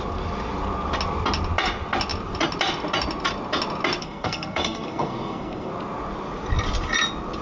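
Hammer blows knocking a part into a pit bike's rear wheel assembly: about a dozen quick strikes, roughly three a second, starting about one and a half seconds in. After a pause, one or two more blows come near the end.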